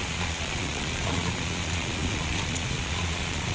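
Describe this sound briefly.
Steady rain falling on leaves and grass.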